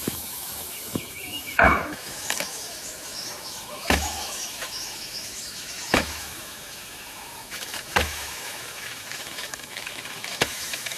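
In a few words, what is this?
ball impact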